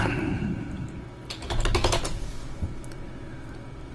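Typing on a computer keyboard: a quick run of keystrokes about one and a half seconds in, then a few scattered, fainter taps.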